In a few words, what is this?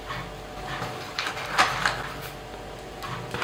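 knocks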